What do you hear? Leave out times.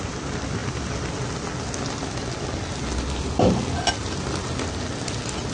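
Hot melted butter sizzling as it is poured from a small pot over a pan of cooked bulgur pilaf: a steady faint sizzle.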